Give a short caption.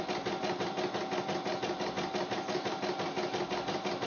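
CNY E900 computerized embroidery machine stitching a design: a steady, rapid run of needle strokes over the hum of its motor, with no pauses.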